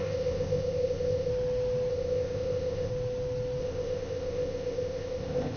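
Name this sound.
sine tone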